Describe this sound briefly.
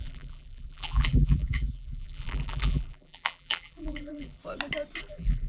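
Scattered clinks and knocks of hard objects being handled, irregular and sharp.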